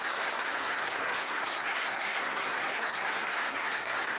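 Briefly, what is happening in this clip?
Audience in a council chamber applauding: sustained, steady clapping that starts suddenly.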